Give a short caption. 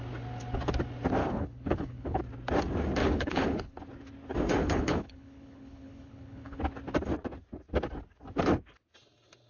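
Body hammer striking a TIG-welded seam on a van's sheet-steel body panel against a hand-held dolly, in quick bursts of metallic clanging several times over. That clang is the sign the weld is being crushed between hammer and dolly and getting the desired stretch.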